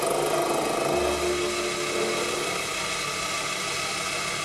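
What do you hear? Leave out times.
Proxxon PD 250/e mini lathe running under power while a cutting tool turns down the spigot of a hardened steel gear: a steady machine hum with cutting noise.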